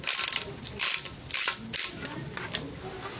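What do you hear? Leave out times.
Screwdriver turning screws out of a vacuum cleaner motor's metal end plate.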